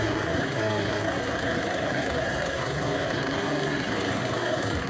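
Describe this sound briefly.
Two small air-cooled diesel engines on an outrigger fishing boat running together under load with a steady, knocking chug.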